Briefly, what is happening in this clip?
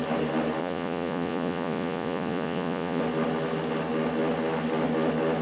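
A 2-inch, 1.7-pound permanent magnet spinning on a shaft in two bearings, driven by a pulse coil, running at about 4,900 RPM with a steady pitched whir.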